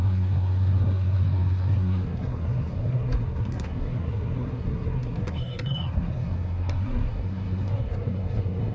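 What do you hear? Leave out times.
Tractor engine heard from inside the cab, running steadily under load while towing a John Deere 2680H high-speed disk through pasture sod.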